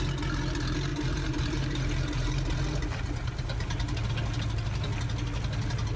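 Sterndrive boat engine idling steadily while run out of the water on a garden-hose flush attachment, with its exhaust and cooling water spraying out around the propeller. The test run shows the water pump working and water flowing well.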